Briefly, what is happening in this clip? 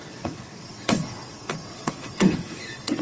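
Footsteps and knocks on a perforated metal playground deck: a few irregular sharp thumps.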